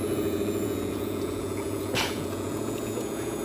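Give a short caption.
Electric motors and geared drivetrains of radio-controlled scale crawler trucks whining steadily as they crawl at low speed.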